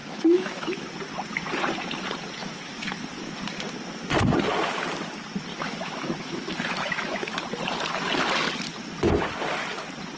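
Water sloshing and splashing as green bamboo poles are lifted out of shallow muddy water and someone wades through it. Two sudden loud thumps come about four and nine seconds in.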